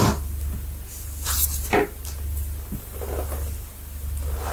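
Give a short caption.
Small objects handled on a table.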